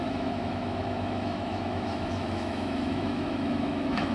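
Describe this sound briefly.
Cat 336E excavator running hard while its Denis Cimaf 150e forestry mulcher head grinds into a standing pine. The engine and hydraulics drone steadily, with loud bursts of chipping noise as the cutter teeth bite the trunk.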